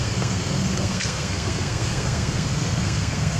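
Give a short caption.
Steady outdoor background hiss with a low hum under it. Three short sharp clicks break it.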